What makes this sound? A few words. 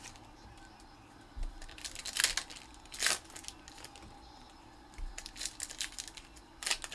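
foil wrapper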